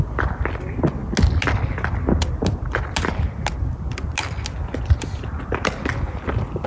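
Hand claps and slaps of a two-person unarmed drill routine: a dozen or so sharp smacks at irregular spacing, the loudest about four seconds in, over a faint low rumble.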